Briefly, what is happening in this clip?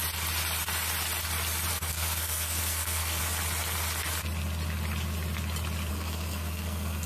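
Marinated pork rib pieces frying in hot oil in a pan: a steady sizzle.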